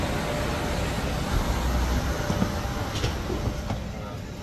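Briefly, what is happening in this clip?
Low steady rumble and hum with a thin steady tone in a jet bridge.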